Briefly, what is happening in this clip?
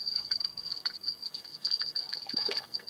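Spinning reel being cranked while reeling in a hooked fish: rapid, uneven ticking from the reel, with a steady high-pitched tone behind it.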